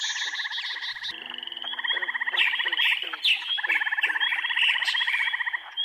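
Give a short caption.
A chorus of frogs calling.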